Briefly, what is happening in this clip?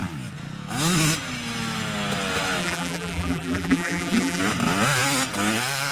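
Motocross dirt bike engine revving hard and falling off again and again as it is ridden around the track, its pitch climbing through each gear and dropping away between.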